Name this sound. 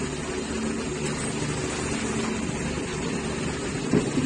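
labelling machine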